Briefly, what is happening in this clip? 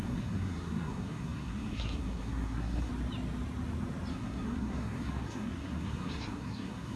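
Steady low background rumble with a faint hum, and faint short high chirps scattered through it.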